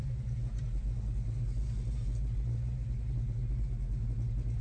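1967 Chevelle SS 396's big-block V8 running at a steady low idle, heard from inside the cabin as the car creeps along at walking pace. The engine is still cold.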